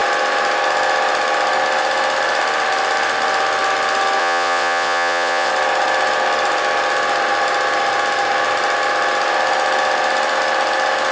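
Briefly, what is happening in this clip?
Vintage film projector running: a steady mechanical whir from its motor and mechanism, with a few steady tones that waver slightly in pitch.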